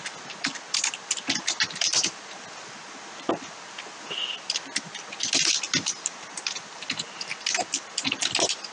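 Computer keyboard typing: irregular runs of keystrokes with short pauses between them.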